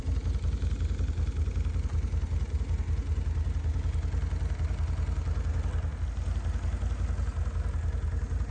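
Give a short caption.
ATV engine running while the quad is ridden.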